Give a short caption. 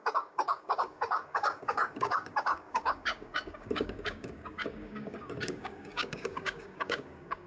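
Chukar partridge calling.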